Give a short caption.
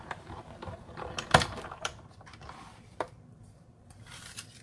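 Cutting plates with a metal die and paper being fed through a manual Cut & Emboss die-cutting machine.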